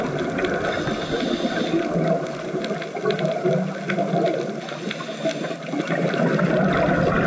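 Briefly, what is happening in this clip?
Scuba regulator bubbles heard underwater.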